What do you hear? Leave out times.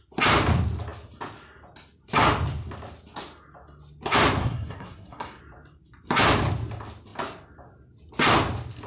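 Fist striking a spring-mounted wooden makiwara with lead-hand jabs (kizami zuki).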